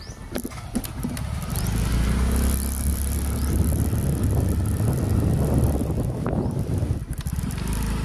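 Motorcycle riding along a road: a steady low rumble of engine and wind on the microphone, building about one and a half seconds in and dipping briefly near the end, with a few knocks early on from the rough road.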